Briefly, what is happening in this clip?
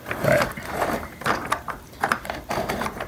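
A wooden toy engine pushed by hand along wooden track into a low tunnel: its wheels rolling and rattling on the track.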